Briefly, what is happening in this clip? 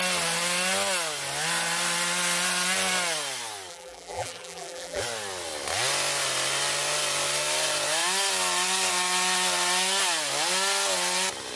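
Stihl 025 two-stroke chainsaw cutting into a log.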